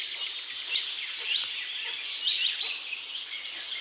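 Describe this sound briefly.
Birds singing: a dense chorus of high chirps and trills that swells and fades.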